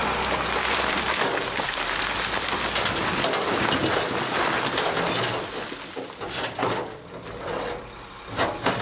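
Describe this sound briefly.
Heavy diesel dump truck engine running steadily with a deep rumble. Later it eases off and gives way to scattered knocks and clatter.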